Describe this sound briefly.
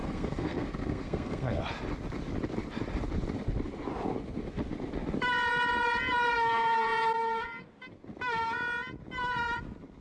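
Mountain-bike disc brakes (SRAM Code R) squealing in pitched bursts as the rider brakes.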